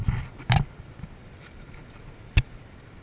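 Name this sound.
fishing reel handling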